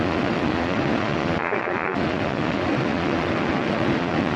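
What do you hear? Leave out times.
Steady cockpit noise of a Pilatus PC-24 twin-turbofan jet in flight: a constant hiss of airflow and engines. Four short, thin bursts of radio audio cut in.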